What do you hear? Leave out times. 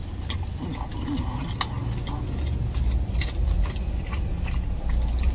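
A man biting into a cheeseburger and chewing it, small mouth clicks scattered through, over a steady low rumble.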